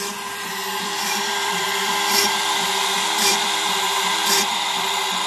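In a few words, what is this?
CNC router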